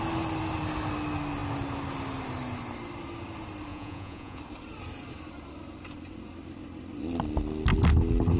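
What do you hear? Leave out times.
Sport motorcycle slowing from high speed with the throttle closed: the rush of wind and the engine note fall steadily in pitch and loudness.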